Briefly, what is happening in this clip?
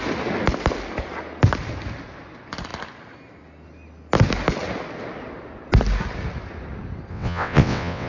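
Fireworks display.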